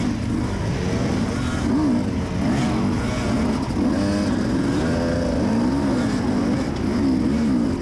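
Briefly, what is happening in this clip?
Several enduro dirt bikes revving together, their engine notes rising and falling and overlapping without a break.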